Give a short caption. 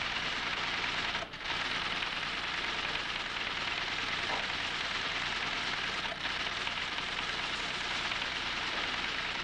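Teleprinter computer terminal printing a steady, rapid clatter of type strikes as it types out a time-sharing computer's replies to a login.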